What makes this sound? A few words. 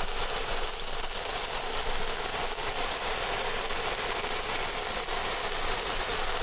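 grilling meat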